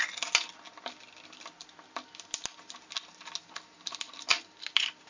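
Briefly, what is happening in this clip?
Thin clear plastic bottle crackling and crinkling as a utility knife cuts around it.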